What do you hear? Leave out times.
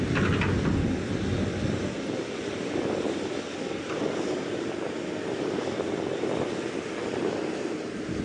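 Kobelco crawler excavator's diesel engine running steadily under working load as it digs and swings soil, with a few sharp metallic clanks spread through.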